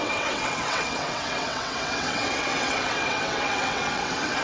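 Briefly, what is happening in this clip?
Handheld electric blower spinning up with a rising whine.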